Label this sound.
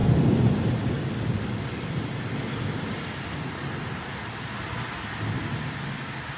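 thunder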